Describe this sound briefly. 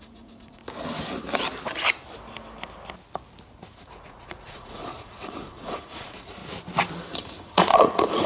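Irregular knocks and scrapes of an oak board and small objects being handled and set down on a workbench, with a pencil rubbing along the wood as outlines are traced.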